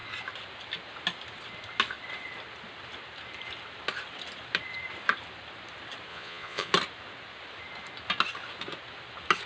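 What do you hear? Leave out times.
Spoons and forks clinking and scraping against plates and bowls during a meal. The clinks are sharp and irregular over a steady background hiss.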